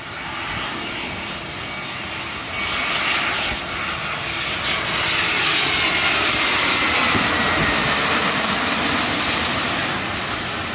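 Twin-engine jet airliner on landing approach with its gear down, passing low overhead; its engine noise grows louder as it nears. A whine falls in pitch as it goes by, about two-thirds of the way in.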